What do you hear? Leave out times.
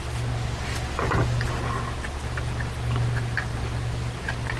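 Sharp little clicks and taps of a spinning reel's body and internal parts being handled and turned in the hands.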